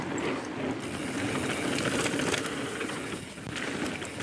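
Transition Spur 29er mountain bike coasting downhill on a dirt trail: its rear freehub ratchet buzzes with rapid ticking over the crunch of the tyres on dirt and gravel.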